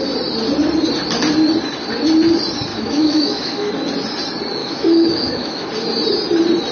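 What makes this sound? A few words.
pigeon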